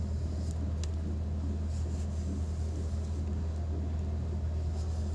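Steady low background rumble at an even level, with a few faint light clicks over it.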